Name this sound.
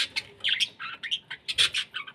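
parrot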